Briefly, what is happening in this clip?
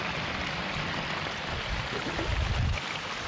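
Small stream of water leaking out from under a pile of beaver-chewed sticks and splashing steadily down a muddy bank.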